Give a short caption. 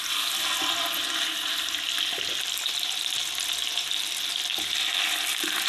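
Chicken legs sizzling in hot oil in a large granite-coated pot: a loud, steady sizzle.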